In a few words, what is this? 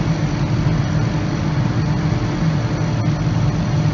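traffic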